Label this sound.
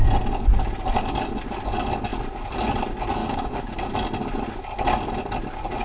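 coffee percolator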